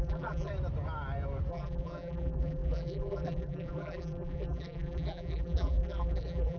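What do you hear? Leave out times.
Semi truck driving at highway speed, heard inside the cab: a steady low engine and road rumble with a steady mid-pitched whine over it, and indistinct voices talking throughout.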